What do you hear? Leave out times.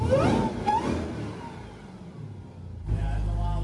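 Jeep Grand Cherokee Trackhawk's supercharged 6.2-litre Hemi V8, fitted with a smaller supercharger pulley, idling with a steady low drone.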